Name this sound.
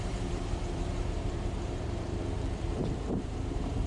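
car engine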